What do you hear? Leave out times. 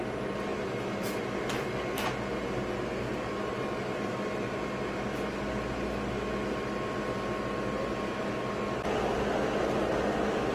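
Steady mechanical hum with a few held tones, like a fan or air-conditioning unit running.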